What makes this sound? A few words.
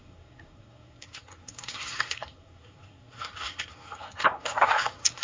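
book page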